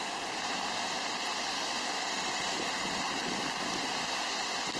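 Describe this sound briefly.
Steady hiss of rain and of car tyres passing over a wet road, with a few short sharp ticks.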